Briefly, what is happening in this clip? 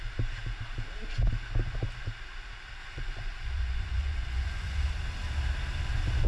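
Raft rushing down an enclosed water slide: a steady low rumble and hiss of water.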